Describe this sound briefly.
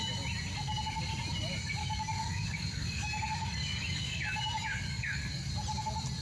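Wild birds calling outdoors.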